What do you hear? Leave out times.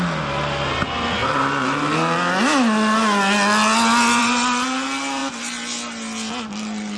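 Piaggio Ape three-wheeler's small engine running hard at high revs up the hill-climb course, loud and continuous.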